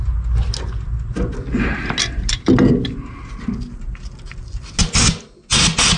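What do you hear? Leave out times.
Hand tools working the spark plugs out of an old Ford 8N tractor engine: scattered metal clicks and clinks of a wrench on the plugs.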